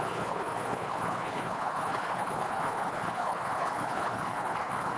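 Steady road and wind noise of a car travelling at highway speed, heard from inside the cabin.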